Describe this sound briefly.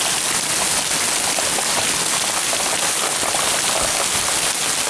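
Heavy rain falling steadily on surfaces, an even, unbroken hiss of countless drops.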